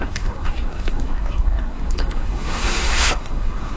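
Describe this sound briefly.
Close-up eating sounds from a tteokbokki and ramen noodle meal: chewing.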